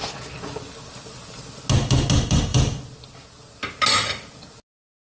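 A stirring utensil knocks against the cooking pot about five times in quick succession, then twice more a couple of seconds later, while chopped garlic fries in deep oil with a faint sizzle underneath. The sound then cuts off abruptly.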